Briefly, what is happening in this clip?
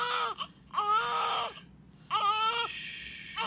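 Newborn baby crying.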